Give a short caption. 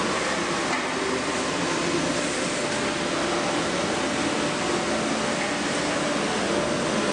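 2001 Soraluce SLP 8000 CNC bed milling machine running under power as its milling head travels along its axis: a steady mechanical hiss and hum with a few faint high, steady whines.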